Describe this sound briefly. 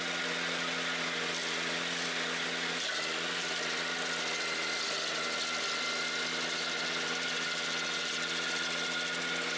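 Ventrac 4520Z tractor's engine running steadily, driving a KC180 stump grinder cutter wheel as it grinds into a tree stump. The engine note dips briefly a few times as the wheel bites into the wood.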